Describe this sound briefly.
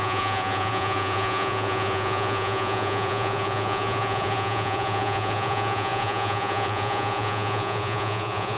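Motor scooter engine running steadily while riding at cruising speed: a constant low drone with a steady whine above it, holding a nearly even pitch throughout.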